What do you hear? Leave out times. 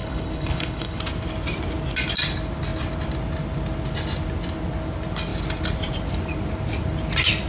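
A thin aluminium flashing strip and needle-nose pliers being handled as the strip is crimped and bent: scattered light metallic clicks and rattles.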